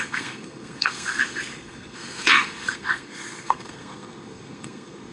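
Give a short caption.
Pages of a thick paperback being leafed through: an irregular run of short paper rustles and crisp page flicks.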